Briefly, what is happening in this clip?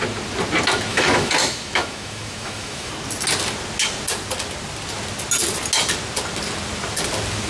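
Irregular clicks, knocks and scrapes of air-brake hoses and fittings being handled and worked into place on a semi truck's metal deck plate, over a low steady hum.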